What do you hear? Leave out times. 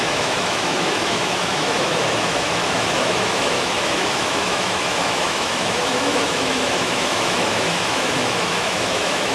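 Steady rushing of falling water, an even hiss that holds at one level throughout.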